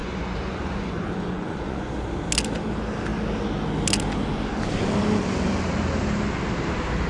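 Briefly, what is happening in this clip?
Road traffic on a city street: cars passing with a steady low rumble and tyre noise, broken by three sharp clicks.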